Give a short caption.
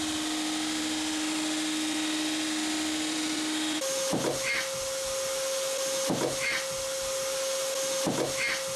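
Canister vacuum cleaner running steadily, its motor holding one even pitch over a rushing hiss.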